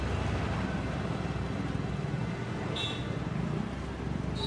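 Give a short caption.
Street traffic: a steady low rumble of vehicle engines.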